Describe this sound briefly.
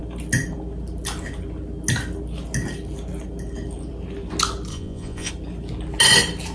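Close-miked chewing and wet mouth smacks of a person eating, in scattered short clicks. A few louder sudden sounds stand out.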